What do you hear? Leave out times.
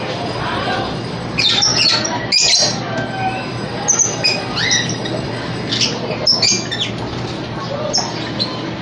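Budgerigars and a rose-ringed parakeet in an aviary giving scattered short chirps and squawks.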